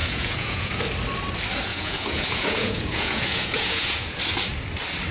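Tin foil crinkling and rustling in short, irregular bursts as a foil-covered roasting tray is handled and pushed into a barrel charcoal grill.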